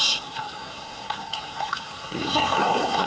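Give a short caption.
Scuba diver breathing through a regulator underwater. Spells of bubbling from exhaled air alternate with shorter hissing inhales through the regulator, in a slow repeating cycle of several breaths.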